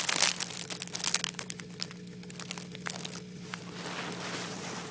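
Rubbing and crinkling handling noise on the microphone, loudest in the first half second and thinning to scattered clicks over the next two seconds. Under it runs a steady, unchanging low engine hum.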